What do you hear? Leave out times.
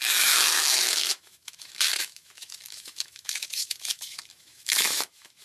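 Brown packing tape being peeled off plastic bubble wrap in a series of ripping pulls.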